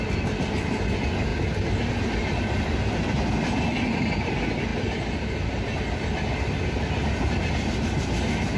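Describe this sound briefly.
A passing express train's LHB passenger coaches rolling by at speed, a steady rumble with wheels clattering over the rail joints.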